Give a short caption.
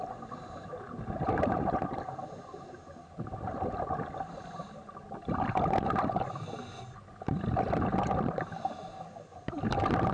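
Scuba regulator exhalations heard underwater.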